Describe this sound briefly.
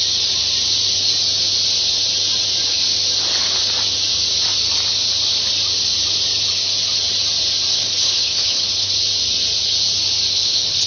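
Steady, high-pitched insect chorus, a continuous hiss that holds at one level without a break.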